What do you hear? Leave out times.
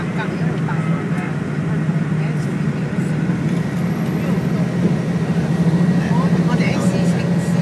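Steady low drone of a moving road vehicle, engine and road noise heard from inside the cabin, with people's voices talking indistinctly in the background.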